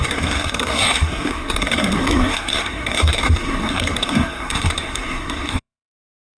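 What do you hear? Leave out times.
Dirt bike engine revving up and down as it rides a bumpy trail, with frequent sharp knocks and clatter from the bike over bumps.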